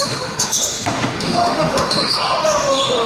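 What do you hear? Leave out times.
Indoor basketball game: a basketball bouncing on a hardwood floor, sneakers squeaking, and players calling out, all echoing in a large gym.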